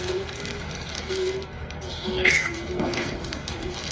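A dove cooing: short, low, steady coos repeated about once a second. A brief rustle of plastic packaging being handled comes about halfway through.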